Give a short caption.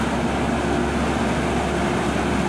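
Steady low drone of a passing inland cargo convoy's diesel engine.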